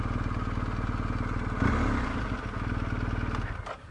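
Motorcycle engine running at low revs as the bike rolls slowly over rough ground, swelling slightly about halfway through, then cut off just before the end.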